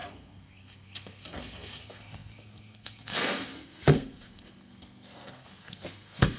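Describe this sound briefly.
Homemade steel lever bead breaker pressing its foot into the sidewall of a deflated ATV tire.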